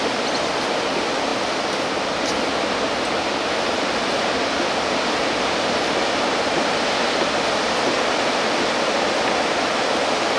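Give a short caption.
Ocean surf breaking on a beach.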